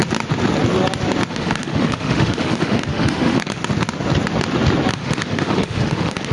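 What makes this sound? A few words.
fireworks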